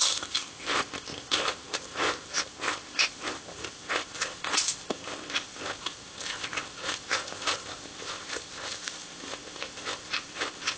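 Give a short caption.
Close-miked eating sounds: chewing and crunching fresh greens and spicy papaya salad, a steady run of small wet clicks with a few sharper crunches.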